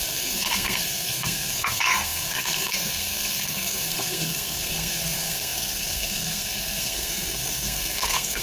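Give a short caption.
Onion-tomato masala sizzling steadily in a pan.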